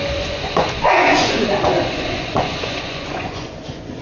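Hands working in a plastic basin of water, with a few small knocks and splashes against the plastic, and a short burst of a boy's voice about a second in.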